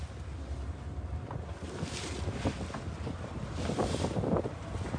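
Wind buffeting the microphone over the steady low drone of a boat's engine, with footsteps and knocks on metal-edged stair treads. Two louder rushes of wind come about two and four seconds in.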